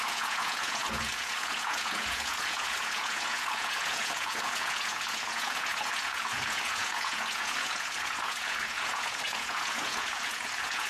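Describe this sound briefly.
A whole fish shallow-frying in hot oil in a non-stick pan: a steady sizzle with fine crackles throughout.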